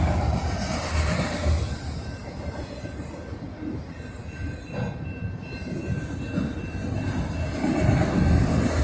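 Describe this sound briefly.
Freight train of autorack cars rolling past, its wheels rumbling and clacking over the rails with a thin, steady high squeal.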